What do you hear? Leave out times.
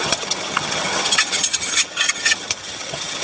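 Chicken sizzling on the wire grill of a shichirin, a clay charcoal brazier, over glowing charcoal, with sharp crackles and pops.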